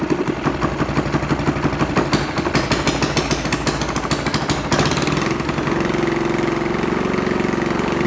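Predator 212cc single-cylinder four-stroke engine running just after starting, warming up with no alternator load engaged. It runs unevenly for about the first half, then settles into a steadier idle.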